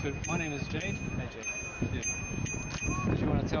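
Indistinct voices over low rumbling background noise, with a steady high-pitched tone that stops shortly before the end.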